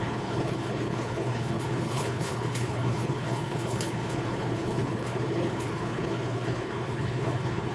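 Steady low room hum, with a few faint light clicks and rustles as a lace wig's cap is handled and stretched open.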